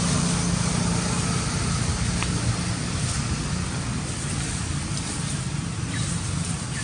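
Steady low rumble with a hiss over it, and a few faint clicks.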